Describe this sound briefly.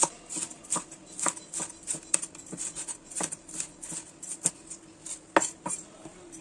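Large kitchen knife slicing bell peppers into strips on a bamboo cutting board.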